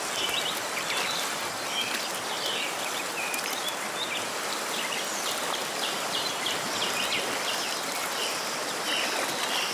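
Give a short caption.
Steady rushing of a fast-flowing muddy river.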